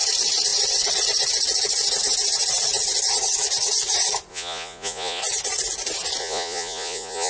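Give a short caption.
A cordless rotary tool's spinning abrasive bit grinding tarnish off a copper bowl: a harsh, high rasping hiss that stops and resumes several times as the bowl is repositioned, with scattered sharp ticks of metal on metal.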